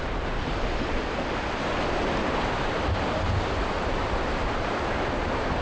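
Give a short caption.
Small waves breaking and washing up a sandy beach, a steady rush of surf.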